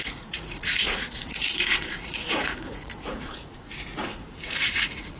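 Dried bay leaves being crushed and crumbled between the fingers: a dry, irregular crackling in spurts, heaviest in the first two seconds and again near the end.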